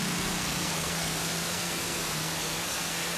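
Twin methanol-fuelled Rolls-Royce V12 engines of a Heavy Modified pulling tractor running flat out under full load as it drags the pulling sled: a loud, dense, steady roar with one held engine note.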